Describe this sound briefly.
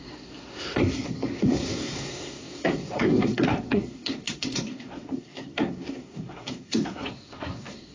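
Metal bar being fitted into a Colchester lathe's three-jaw chuck and the jaws tightened with a chuck key: a run of irregular metal clicks, knocks and scrapes.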